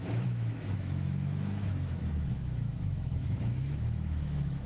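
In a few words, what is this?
car engine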